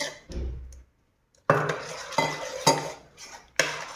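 A metal spoon stirring thick flour batter in a bowl. It scrapes softly at first, then clinks sharply against the bowl four times in the second half.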